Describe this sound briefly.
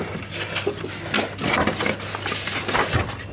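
Cardboard packaging being opened and handled.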